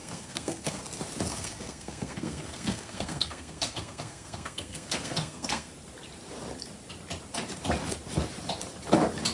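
Pomeranian digging and scratching at a padded fabric dog bed with its paws: faint, irregular scrapes and pats, with one louder scrape near the end.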